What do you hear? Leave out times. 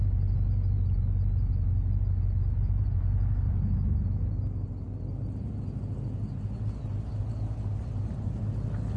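Steady low rumble of a Chevrolet car driving, heard from inside the cabin with a window open.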